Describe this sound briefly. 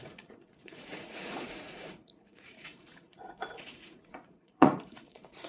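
Crinkling and tearing of a plastic food packet, the nori packet being handled at the table, in bursts of rustling, with two sharp clicks.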